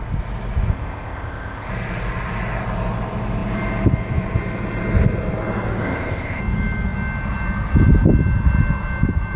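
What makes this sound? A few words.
train horn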